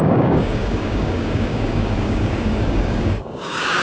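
Wind rush and road noise of cars running at high speed under full acceleration. The sound changes abruptly twice, about half a second in and again near the end, where the low rumble drops away and a brighter hissing rush takes over.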